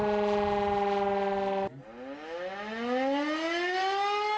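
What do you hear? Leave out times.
Civil defence siren wailing.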